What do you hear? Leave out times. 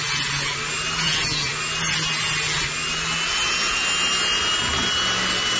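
Rotary tool's cutting disc grinding a flangeway into a model railroad rail: a loud, hissing grind over a steady motor hum, broken off several times as the disc is lifted from the rail in short passes.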